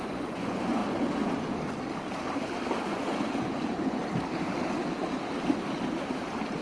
Newton Rd, Isle of Arran, UK - Lochranza
Walk on the coast near Lochranza on Isle of Arran in a lull between the storms. Recorded with Zoom H2n.